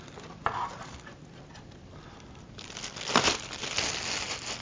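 Thin clear plastic packaging bag crinkling as it is pulled off a floodlight, with a light knock about half a second in; the crinkling is loudest from about three seconds in.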